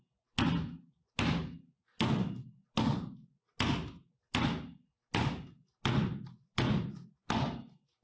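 A basketball dribbled on a wooden floor: twelve bounces in a steady rhythm, about one every three quarters of a second, each a sharp thud that dies away quickly.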